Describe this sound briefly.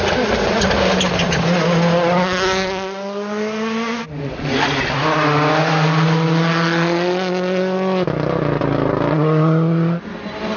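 Rally cars driven hard through a bend, one after another, each engine revving up steeply and dropping back at gear changes. The sound cuts abruptly from one car to the next several times.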